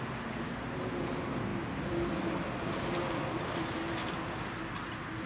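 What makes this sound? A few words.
fire engine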